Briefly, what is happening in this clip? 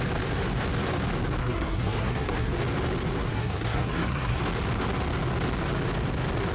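Space Shuttle Main Engine (RS-25, liquid-hydrogen/liquid-oxygen rocket engine) firing on a static test stand, heard from across the field as a loud, steady, deep rushing noise that holds without a break.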